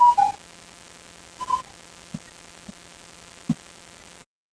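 A short stretch of hiss and electrical hum that starts and cuts off abruptly out of silence. It carries short tone blips near the start and again under two seconds in, then three soft low thumps.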